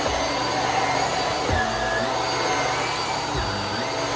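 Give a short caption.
HART Pet Glide vacuum cleaner running steadily.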